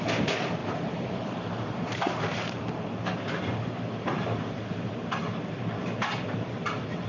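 Steady roar of a commercial kitchen's lit gas burners and overhead exhaust hood with a constant low hum, broken by scattered sharp knocks and clicks.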